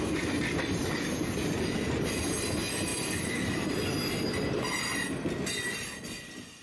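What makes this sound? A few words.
steam train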